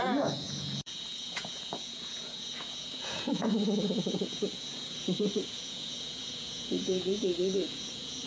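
Crickets and other night insects chirring: a steady high trill with a higher note pulsing about three times a second above it.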